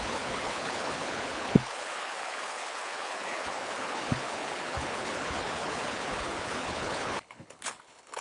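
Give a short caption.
Steady rush of the Niagara River's whitewater rapids.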